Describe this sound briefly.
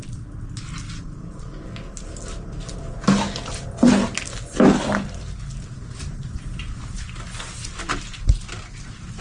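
A series of irregular sharp knocks and clatters, about a dozen spread unevenly.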